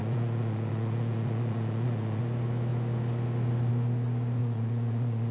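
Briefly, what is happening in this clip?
A steady motor hum with a few steady tones that shift slightly in pitch a few times.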